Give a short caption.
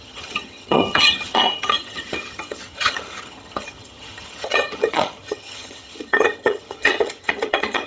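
Irregular metallic clinks and knocks as a cast aluminium top timing cover is handled and set into place on a Renault D4F petrol engine.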